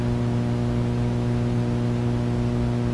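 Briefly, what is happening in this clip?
Steady, unchanging electrical mains hum: a low buzz with a faint hiss behind it.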